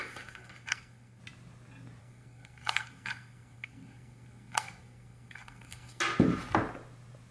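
Scattered sharp clicks and taps from handling a sealing-wax glue gun and a brass seal stamp on a ceramic plate, with a louder, duller knock near the end, over a faint steady low hum.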